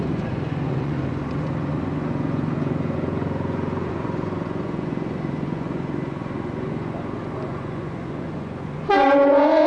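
Low steady background rumble, then about nine seconds in a Kockum Sonics KTG-10 pneumatic siren cuts in suddenly and loudly, a rich wail starting to rise in pitch. It is the opening of the Swiss 'general alarm' rising-and-falling tone.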